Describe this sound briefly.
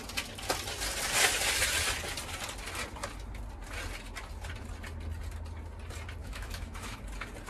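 Foil-faced closed-cell foam insulation liner rustling and crinkling as it is pressed and smoothed by hand onto a van's metal side panel.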